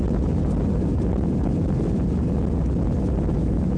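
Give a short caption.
Jet airliner engines spooling up to takeoff thrust, heard from inside the cabin.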